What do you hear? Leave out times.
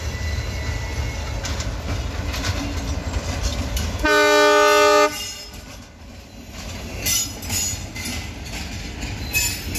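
ALCO WDM3A diesel locomotive's engine rumbling as it passes.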